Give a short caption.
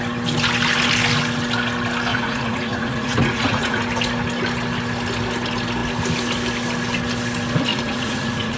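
Kitchen tap running steadily, with a steady low hum underneath.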